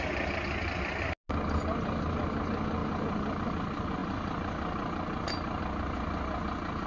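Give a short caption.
Heavy diesel trucks idling, a tilt-tray tow truck and a fire engine, making a steady low engine rumble.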